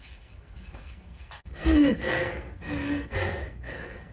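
A woman panting in quick, heavy gasping breaths, about five in a row, starting about two seconds in.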